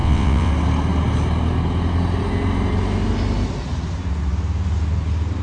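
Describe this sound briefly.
Transit buses driving through a car park, engines rumbling low and rising as they pull away.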